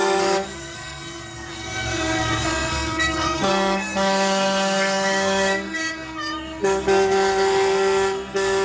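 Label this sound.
tractor horn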